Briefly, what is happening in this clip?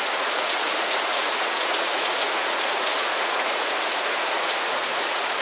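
Steady rain falling: an even, unchanging hiss of many fine drops, with little low rumble.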